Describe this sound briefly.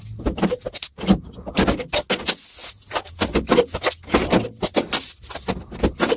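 A hand sliding and pressing over the bare sheet-steel roof of a 1953 Chevy truck cab. It makes a run of short, uneven rubbing strokes and taps, with two longer stretches of steady, hissing rub.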